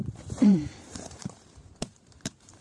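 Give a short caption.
Azuela (adze) chopping suckers off the base of an olive trunk with upward strokes.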